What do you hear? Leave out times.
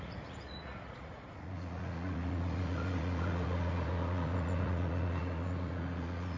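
Freightliner Class 66 diesel locomotive approaching with a container train.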